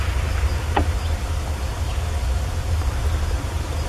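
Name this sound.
songbird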